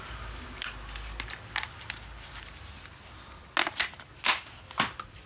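Several sharp clicks and knocks from a cordless screwdriver being handled, about six in all, the loudest about four seconds in.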